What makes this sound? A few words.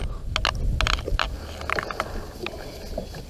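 kayak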